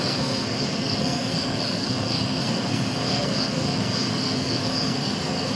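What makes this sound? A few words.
insects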